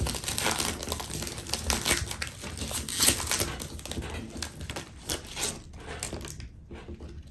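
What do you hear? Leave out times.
A Pokémon booster pack's foil wrapper being torn open and crinkled by hand.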